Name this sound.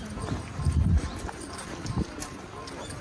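footsteps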